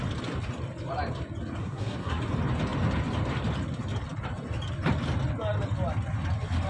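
A moving bus heard from inside the passenger cabin: steady engine rumble and road noise, with a single sharp knock about two-thirds of the way through.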